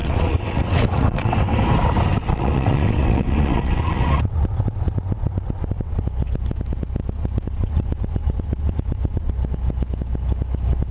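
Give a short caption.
Cessna 172 Skyhawk's engine and propeller heard from inside the cabin, droning steadily at low power while taxiing.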